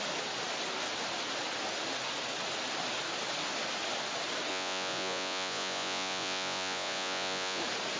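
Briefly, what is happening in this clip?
Steady, unchanging rushing noise.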